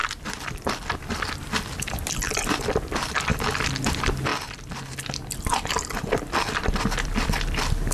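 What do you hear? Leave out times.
Close-miked chewing of a mouthful of jjajangmyeon, Korean black bean noodles.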